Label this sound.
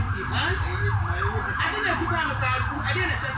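siren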